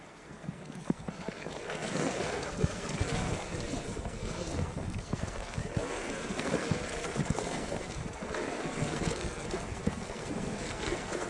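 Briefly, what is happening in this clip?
River water flowing around the wading angler, mixed with wind buffeting the camera's built-in microphone.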